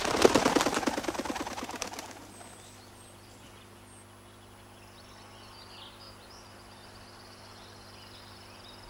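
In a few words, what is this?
bird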